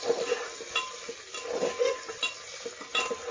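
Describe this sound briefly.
A spoon stirring potato and cauliflower pieces frying in oil in an aluminium pressure cooker, clinking and scraping against the pot at irregular intervals over a faint sizzle.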